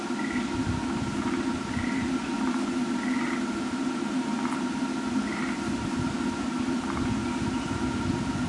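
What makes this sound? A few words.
wind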